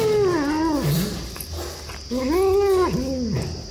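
A tabby kitten yowling twice while chewing a piece of food. The first drawn-out call falls in pitch; the second, about two seconds in, rises and then falls.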